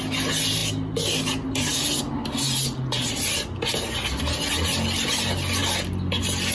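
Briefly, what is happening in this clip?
Metal spoon stirring and scraping a runny flour, salt and water mixture around a plastic bowl.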